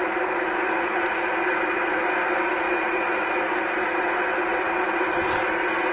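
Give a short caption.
A small motor whirring steadily at an even pitch.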